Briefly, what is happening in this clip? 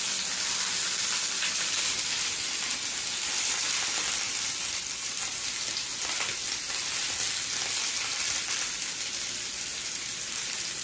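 Beef shoulder searing in a frying pan of hot olive oil.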